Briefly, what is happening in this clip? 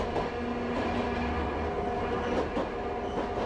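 Hankai Tramway Mo 161 tram running, heard from inside the car: its nose-suspended traction motors and gears give a steady whine under power, over the rumble and clicking of the wheels on the rails.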